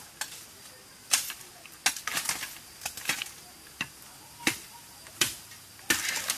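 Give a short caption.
A knife chopping at the base of a green bamboo culm in sharp, irregular strikes.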